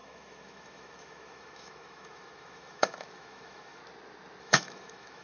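Two sharp clicks about a second and three quarters apart, the first followed by a couple of fainter ticks, over a faint steady hiss.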